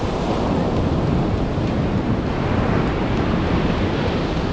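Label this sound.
ocean waves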